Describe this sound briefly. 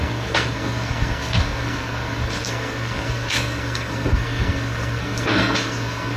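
Short, sharp clicks and taps of folded origami paper being pressed and creased between fingers, about half a dozen.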